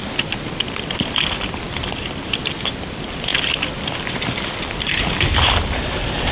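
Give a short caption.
Scattered crunches and clicks of a person moving about in deep snow and handling gear, footsteps crunching in the snow.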